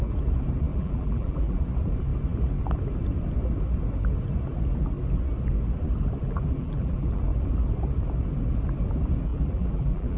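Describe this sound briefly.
Underwater ambience: a steady low rumble of water, with faint short ticks scattered through it.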